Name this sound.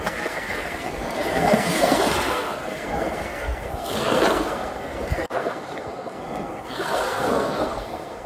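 waves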